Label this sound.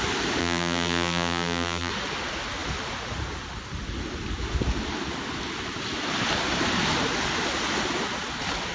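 ocean waves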